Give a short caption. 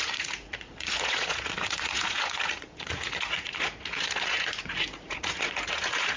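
Plastic wrapping on a block of cheese crinkling in bursts as it is handled and pulled off.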